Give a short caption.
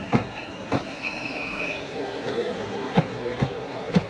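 British Rail Class 302 slam-door electric multiple unit running past along a platform: the wheels click over the rail joints while a whine slowly rises in pitch.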